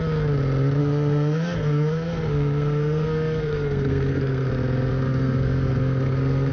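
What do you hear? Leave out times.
Snowmobile engine running under throttle as the sled travels.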